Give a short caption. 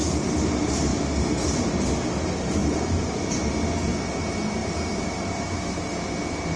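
Inside a car of an MTR Island Line M-Train in motion: steady running rumble with a motor whine, easing as the train slows into a station.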